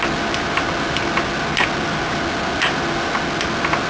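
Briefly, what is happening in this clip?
Small pushbutton switches clicking faintly as they are pressed in turn to switch a homemade memristor on and off and test it with an LED; about a dozen short clicks at uneven spacing.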